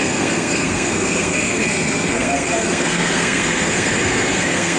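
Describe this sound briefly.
Belt-and-pulley driven wool-processing machinery running, a steady mechanical din with a thin high whine over it.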